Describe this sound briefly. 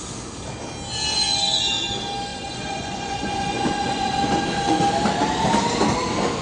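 A subway train pulling out of the station.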